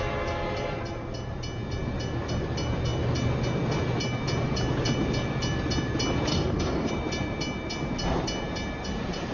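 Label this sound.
train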